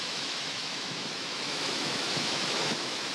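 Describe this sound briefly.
Tropical-storm wind and heavy rain: a steady rush of noise that swells and eases slightly with the gusts.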